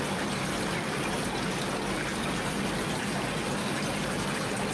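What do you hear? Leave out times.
Aquarium water trickling steadily over a low, steady hum.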